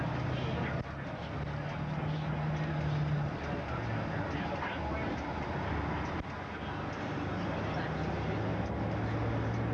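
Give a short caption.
Bus engine running with road noise heard from inside the cabin as it drives through city streets.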